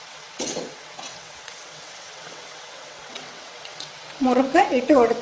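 Rice-flour murukku deep-frying in hot oil in a metal kadai: a steady sizzle, with a short metal clatter about half a second in, likely the skimmer against the pan. A woman starts speaking near the end.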